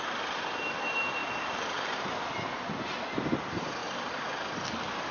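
Steady city street traffic noise, with vehicles running in the background.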